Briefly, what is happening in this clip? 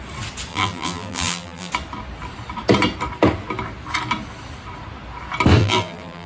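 Steel tools and sockets clinking and knocking at irregular intervals.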